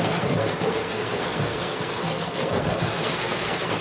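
A wax stick and cloth rag rubbed back and forth into the grain of a rough-sawn wooden tabletop, a faint dry scrubbing. The wax is being worked into raised grain where a rag or sponge catches.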